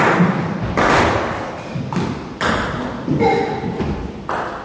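Table tennis ball bouncing: about six separate light clicks at uneven intervals, each with a short ringing tail.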